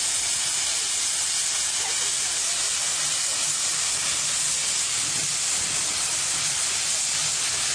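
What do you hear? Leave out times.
Steam traction engine hissing steadily as steam escapes, over a low engine hum.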